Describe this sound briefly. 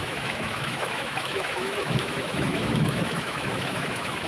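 Small stream running over rocks with a steady trickle, broken by a few short clinks and knocks from metal cooking pots being handled.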